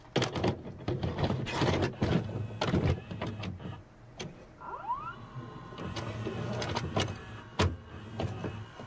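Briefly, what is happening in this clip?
Videocassette recorder taking in a tape and loading it.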